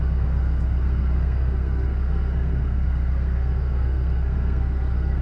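Steady low drone of a running motor, even and unbroken throughout.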